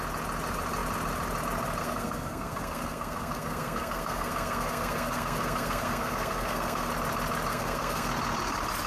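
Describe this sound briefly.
Caterpillar 3116 six-cylinder diesel engine of a GMC TopKick dump truck running steadily.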